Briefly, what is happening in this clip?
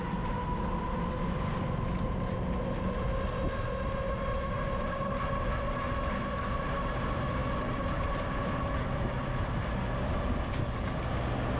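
Road vehicle in motion.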